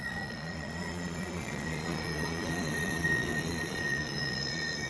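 Union Pacific passenger cars rolling past at close range: a steady rumble of steel wheels on the rails with a sustained high-pitched squeal from the wheels over it.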